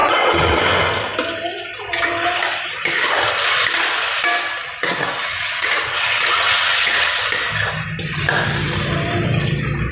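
Chicken pieces sizzling in a large metal wok while a spatula stirs and scrapes them, with sharp clicks and knocks each time the spatula hits the pan.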